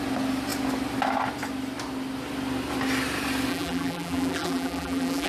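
Small plastic toy pieces clicking and clattering against each other and a plastic basket, a few scattered clicks with one louder rattle about half a second in, over a steady low hum.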